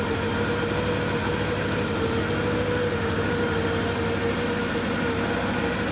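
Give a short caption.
Can-Am Outlander 1000 ATV's V-twin engine idling steadily, with a steady whine over the low rumble.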